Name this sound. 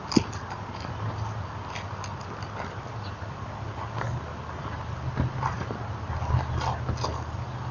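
footsteps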